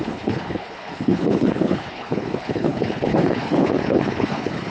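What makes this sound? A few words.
wind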